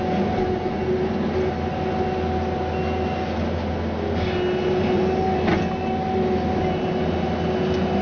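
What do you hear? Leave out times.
Diesel engine of a Kubota compact track loader running steadily, heard from inside the cab while it pushes through brush and clears ground. A higher tone above the engine hum comes and goes as the machine works.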